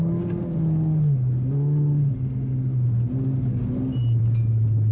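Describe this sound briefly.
Volkswagen Golf GTI's four-cylinder engine, heard from inside the cabin, driven hard: the revs climb and drop over and over as it accelerates, shifts gear and lifts off.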